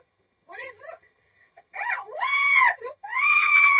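A high-pitched voice gives a few short rising and falling squeaks, then two long, loud screams from about two seconds in.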